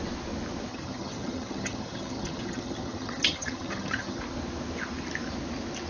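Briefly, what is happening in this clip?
A person chewing and biting into chicken wings close to the microphone, with scattered short wet mouth clicks and smacks.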